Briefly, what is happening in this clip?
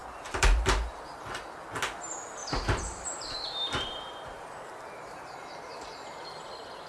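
Chef's knife chopping a bar of dark chocolate on a bamboo cutting board: sharp knocks of the blade hitting the wood in irregular clusters, with pauses in between. Faint high falling chirps can be heard a few times.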